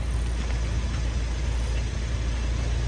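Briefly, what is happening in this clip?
Steady road traffic noise, with a constant low rumble and no alarm sounding.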